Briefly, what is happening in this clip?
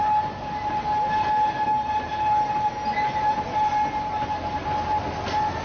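Small passenger train running, heard from an open carriage.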